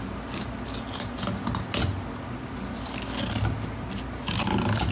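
Knife cutting along a red sea bream's back on a wooden board, the blade giving scattered crisp clicks and crunches as it goes through scales and fin bones. A louder cluster of knocks and handling noise about four and a half seconds in as the fish is turned over.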